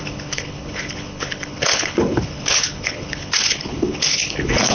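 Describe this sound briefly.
Knife cutting a peeled eggplant held in the hand into cubes: a long run of short crisp cuts and sharp clicks of the blade, the pieces dropping into a bowl of salted water.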